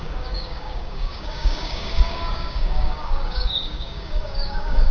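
Outdoor ambience: a steady high-pitched insect drone, with a few short bird chirps past the middle.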